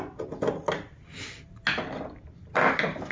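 Plastic clicks and rattles as a car headlight housing is handled and its indicator bulb socket worked out, then a louder knock about two and a half seconds in as the headlight is shifted on a wooden bench.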